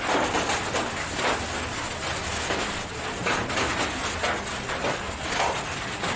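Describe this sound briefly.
Thin plastic gloves crinkling and rustling irregularly as a hen is held and its eye and nostrils are wiped with a cloth.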